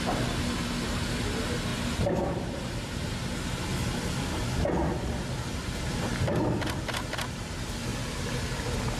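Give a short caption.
Norfolk & Western Class J 611 steam locomotive standing under steam: a steady hiss of escaping steam over a low steady hum.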